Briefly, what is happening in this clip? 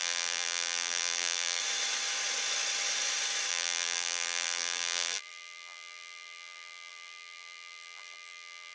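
Drill press running as it drills holes through a Kydex sheet over a wood backing block.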